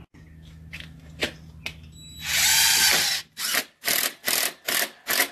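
DeWalt cordless drill driving a one-inch screw through a screen door hinge into the door frame. The motor runs for about a second, then gives five short trigger pulses in quick succession as the screw is snugged down.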